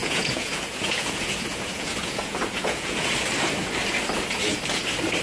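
Goats browsing on a bundle of leafy branches: leaves rustling and stems being tugged, with scattered small clicks and crackles.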